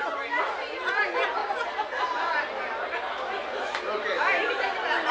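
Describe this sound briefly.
Several people talking over one another around a dinner table, with bits of laughter mixed in.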